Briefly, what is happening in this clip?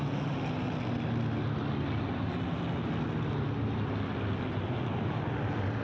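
Massed V12 piston engines of a formation of Supermarine Spitfires flying past in a steady drone.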